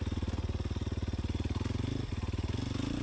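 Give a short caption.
Sherco 300 SEF four-stroke single-cylinder enduro motorcycle riding trail under constantly changing throttle, engine pitch rising and falling, with scattered sharp knocks from the bike over rough ground.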